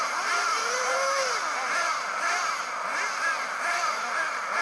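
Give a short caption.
Several radio-controlled racing buggies' small engines revving on the starting grid, many short overlapping rising and falling whines.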